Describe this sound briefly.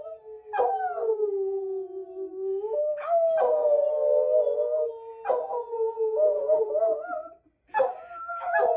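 A brindle dog howling in about ten long howls, each starting high and sliding down in pitch, with short breaths between them. A man howls along with it.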